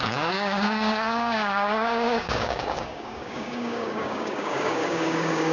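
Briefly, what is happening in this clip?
Audi S1 RX quattro rallycross cars with 600 hp turbocharged four-cylinder engines accelerating hard past in several runs, engines revving up and dropping back through gear changes. A few sharp bangs from the anti-lag system and some tyre squeal.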